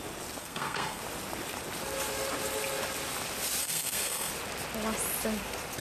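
Steam hissing from an open wok steamer of boiling water, with a single metal clank about half a second in and a louder stretch of hissing around the middle. A short exclamation is heard near the end.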